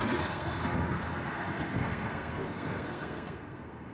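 A car bumping into a parked car: one sharp knock about a quarter second in, over steady outdoor street noise.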